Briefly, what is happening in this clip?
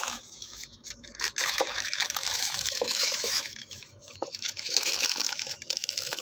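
Newspaper gift wrapping being torn and crumpled by hand.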